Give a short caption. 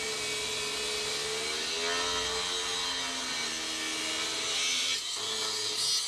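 Handheld angle grinder grinding a black metal frying pan, throwing sparks.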